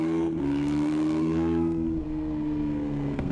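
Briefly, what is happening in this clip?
Kawasaki KX450F single-cylinder four-stroke dirt bike engine running while being ridden, heard close up from the bike.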